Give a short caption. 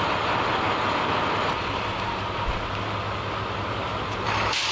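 Heavy vehicle engines idling steadily, a continuous low rumble and hum.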